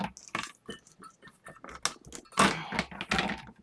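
Handling of a plastic-and-acrylic stamping platform: a run of small plastic clicks and taps as the clear lid is closed and pressed down onto the card, then a couple of louder knocks about two and a half to three and a half seconds in.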